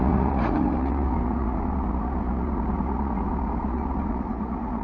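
JCB 3CX backhoe loader's diesel engine running steadily under load as the front bucket scoops and lifts a load of sheep manure; a higher note in the engine sound slides down and fades about a second in.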